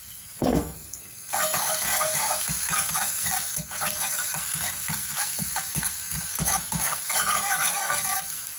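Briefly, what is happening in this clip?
Crushed garlic sizzling in hot vegetable oil in a wok while a metal spoon stirs it, clicking and scraping against the pan.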